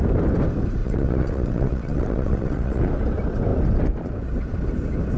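Open-sided safari vehicle driving over grassland: the engine runs under heavy wind rumble on the microphone, with a brief louder peak about three and a half seconds in.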